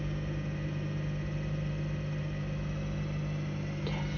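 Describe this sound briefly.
Hoover front-loading washing machine in a suds lock, excess foam holding it back from spinning: a steady hum with a thin motor whine.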